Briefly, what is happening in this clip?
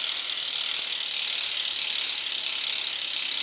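Freewheeling rear hub of a 2012 Fit Aitken 2 BMX bike, its pawls clicking so fast that they run together into a high buzz as the wheel spins.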